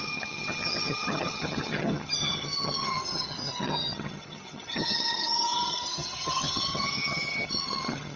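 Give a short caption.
Motorcycle filtering between lanes of slow freeway traffic: a whine from the bike that rises and falls with its speed, over wind and road noise, with scattered sharp knocks.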